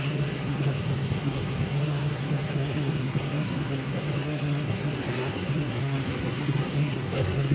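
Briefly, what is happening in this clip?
Steady machinery hum: a low, even drone with a hiss over it.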